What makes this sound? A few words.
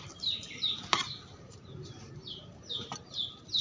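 bird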